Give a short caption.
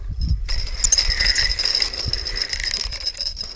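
Spinning reel being cranked to reel in a hooked fish, its handle and gears rattling.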